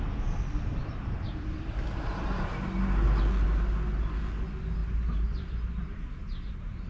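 Outdoor street ambience: a steady low rumble that swells for a couple of seconds around the middle, with faint bird chirps. Near the end it changes abruptly to a brighter rushing noise.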